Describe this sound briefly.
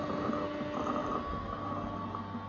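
An Ecovacs Deebot robot vacuum-mop's base station running, a steady mechanical whir of motor and pump with several hum tones.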